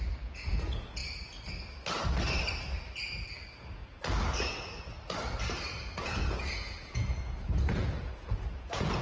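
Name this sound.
badminton rally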